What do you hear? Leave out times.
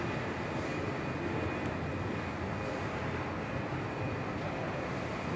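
Steady rumble and hiss of a large indoor shopping mall's ambience, with a faint steady high tone.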